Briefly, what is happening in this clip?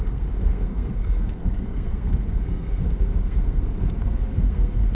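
Car driving on a mountain road: a steady low rumble of engine and tyre noise, unbroken throughout.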